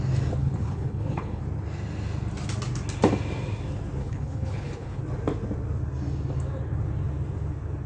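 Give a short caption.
Soft scraping of a silicone spatula working thick cake batter out of a glass bowl into a metal loaf tin, with a few light knocks.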